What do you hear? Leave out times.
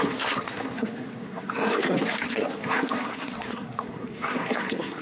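Water splashing and sloshing against a wooden boat's hull as it is paddled, in a few uneven bursts.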